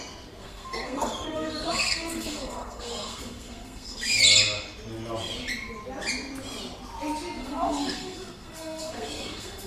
Bird shop 4-Animals, Rijswijk.
Birds -mainly parrots- singing, whistling and talking in a bird shop.